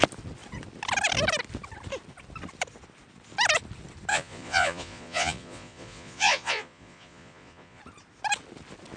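A person's short, strained vocal sounds, whines and grunts of effort, about seven in all, while struggling through deep powder snow, with a few sharp clicks and snaps early on.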